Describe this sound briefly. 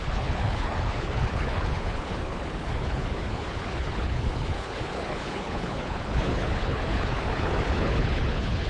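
Surf washing onto a beach, with wind rumbling on the microphone.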